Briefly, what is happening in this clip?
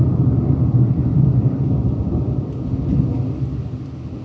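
Thunder rumbling.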